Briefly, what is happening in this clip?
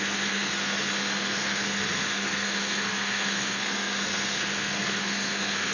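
Canister vacuum cleaner running steadily: a constant motor hum under an even rushing hiss, unchanged throughout.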